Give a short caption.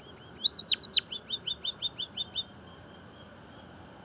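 White-headed munia singing.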